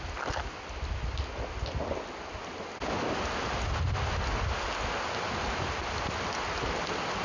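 Rain falling, with sharp single drops ticking close by. About two and a half seconds in it jumps abruptly to a louder, more even rain hiss, and a brief low thump comes about a second later.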